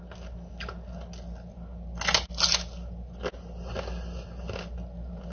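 Biting into crispy fried tostaditas topped with salsa and cheese, then chewing: two loud crunches about two seconds in, followed by a few fainter ones.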